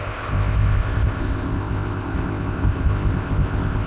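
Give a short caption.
Large diesel farm tractor engines running at steady revs, with a steady mechanical whine over the engine note.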